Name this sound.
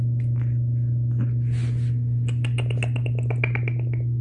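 dog chewing toy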